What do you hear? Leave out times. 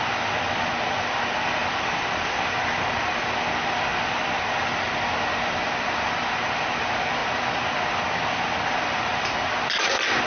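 Steady faint hiss of room tone.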